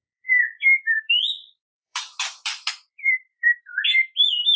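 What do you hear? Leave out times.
White-rumped shama singing: loud, varied whistled phrases and fast trills, broken by short harsh rasping notes and brief pauses between phrases.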